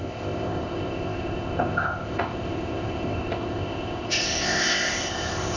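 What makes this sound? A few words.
jointer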